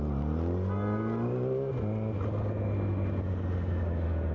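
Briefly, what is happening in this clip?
A motor vehicle engine running.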